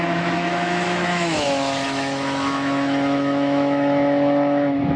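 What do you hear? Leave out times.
Straight-piped 3.7-litre J37 V6 of a 2010 Acura TL SH-AWD, with no catalytic converters, resonators or mufflers, in a high-speed flyby.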